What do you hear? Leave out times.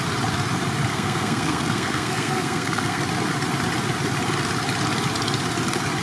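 A motor engine running steadily.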